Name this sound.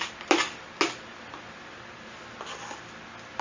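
spoon and bowl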